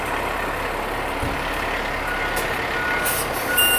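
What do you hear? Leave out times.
Fire truck's diesel engine running steadily.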